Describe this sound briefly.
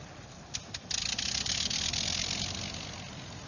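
80 hp Le Rhône rotary engine of a Fokker Dr.I triplane running as the plane taxis.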